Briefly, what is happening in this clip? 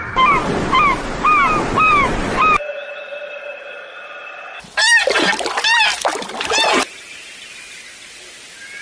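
Assorted wild bird calls from several different clips cut one after another, each segment starting and stopping abruptly. Some hold loud repeated calls that rise and fall in pitch. Others are stretches of steady outdoor noise and running water.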